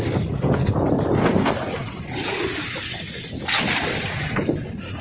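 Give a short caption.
Sea water splashing and sloshing irregularly against the hull of a small outrigger fishing boat.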